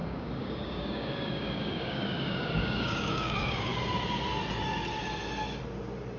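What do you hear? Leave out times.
Centram low-floor streetcar slowing into a stop: the whine of its electric drive falls steadily in pitch, with a high wheel squeal at its loudest just before it dies away.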